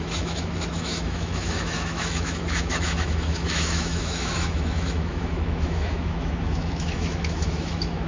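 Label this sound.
spray can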